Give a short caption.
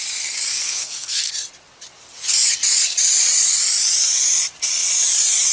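Aerosol spray paint can spraying in repeated passes: a steady high hiss that stops briefly between strokes.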